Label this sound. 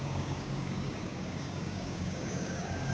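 bus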